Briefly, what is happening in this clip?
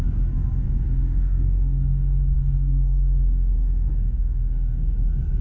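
Tram running along the track, heard from on board: a steady low rumble with a faint electric motor whine that drifts down and back up in pitch.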